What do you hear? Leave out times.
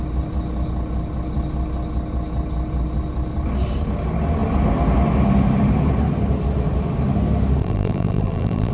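Solaris Urbino III city bus heard from inside the passenger cabin: engine and drivetrain running with a steady low rumble and a whine.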